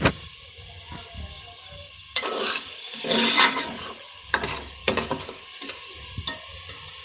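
Steel ladle scraping and knocking against the inside of an aluminium pressure cooker as a masala paste is stirred and sautéed in oil, with a low sizzle underneath. A sharp knock comes just after the start, two longer scrapes follow a little past halfway through the first half, then a few lighter clicks.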